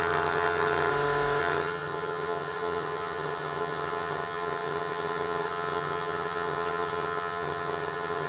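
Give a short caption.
Small electric motors of a homemade magnetic heater rig, its DC water pump among them, running with a high steady whine.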